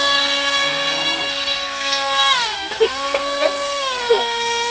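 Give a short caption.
Small electric motor of a homemade radio-controlled boat whining, its buzzing pitch dropping and rising as the throttle changes.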